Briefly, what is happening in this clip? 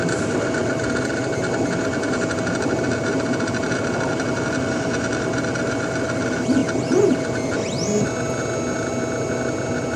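3D food printer running.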